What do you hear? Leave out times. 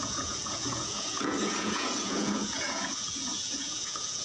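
Steady loud hiss from the gas stove's lit burners under the cooking pots, with a few faint knocks from a ladle stirring the simmering potato curry.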